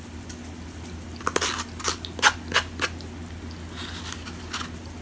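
Close-up eating sounds: a person chewing a mouthful of red beans and rice, with a cluster of short smacks and clicks between about one and a half and three seconds in and a few fainter ones near the end.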